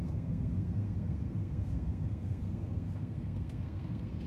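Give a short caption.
Steady low rumble inside an airliner's cabin on approach to landing: jet engine and airflow noise heard at a window seat.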